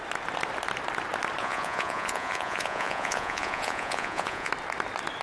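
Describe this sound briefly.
Crowd applauding, a dense run of hand claps with many sharp individual claps standing out close by.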